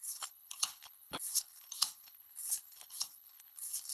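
Trading cards handled one at a time, each a short papery slide followed by a sharp snap as it meets the stack, about once every second and a bit, four times.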